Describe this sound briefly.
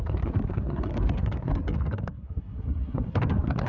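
Wind buffeting the microphone from a moving vehicle, over the vehicle's low running rumble.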